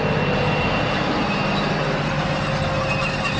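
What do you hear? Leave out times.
John Deere 8310R tractor's diesel engine running steadily under load while pulling a six-metre tined cultivator through the soil, a continuous low hum that eases slightly as the tractor moves along.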